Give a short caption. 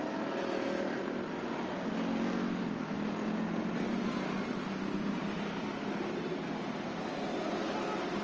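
Motor traffic on the street: engines droning steadily, their pitch rising and falling slowly as vehicles pass.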